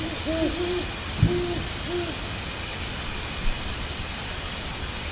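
An owl hooting: a quick series of short, low notes that rise and fall, about two a second, stopping a little over two seconds in. Two low thumps, about one and a half and nearly four seconds in.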